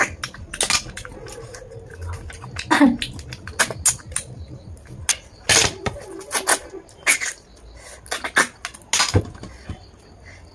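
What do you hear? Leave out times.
Snails being sucked out of their shells by mouth.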